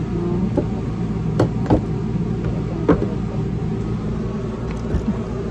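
Cans and food packages set down and knocked against a wooden pantry shelf: a handful of sharp knocks, the loudest about one and a half and two and a half seconds in, over a steady low hum.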